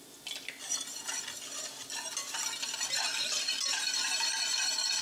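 Wire balloon whisk beating milk into custard powder and sugar in a stainless steel saucepan, the wires scraping and ticking against the pan to break up lumps. It starts about half a second in and grows steadily louder.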